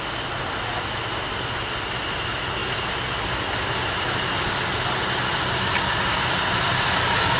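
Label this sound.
diesel railcar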